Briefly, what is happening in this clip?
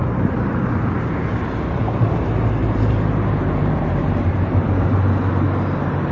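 A steady rushing noise, even throughout, with no distinct calls or knocks.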